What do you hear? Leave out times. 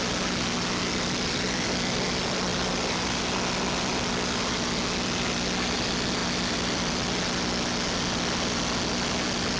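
Steady drone of a vintage warplane's piston engine heard from inside the cockpit in flight, an even hum mixed with rushing air and no change in pitch or loudness.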